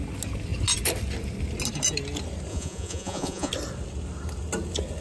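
Scattered light clinks and clicks of metal forks, spoons and kitchen scissors against stainless steel bowls during a meal, a few sharp taps about a second apart.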